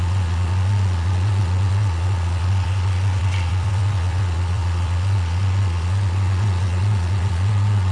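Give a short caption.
Aquarium pumps and filtration equipment running: a steady low electrical hum with a faint hiss of moving water.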